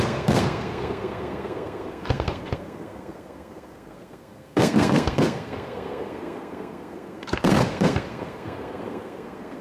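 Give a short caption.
Aerial firework shells bursting in a pyrotechnic display.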